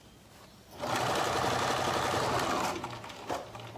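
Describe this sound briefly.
Domestic sewing machine stitching a seam through fabric in several short stop-start runs.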